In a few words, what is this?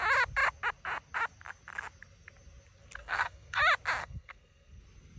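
squirrel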